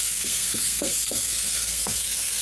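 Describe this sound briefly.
Sliced onions, garlic, ginger and dried chillies sizzling in oil in a metal karahi, with a steady hiss. A spatula scrapes and knocks against the pan as they are stirred.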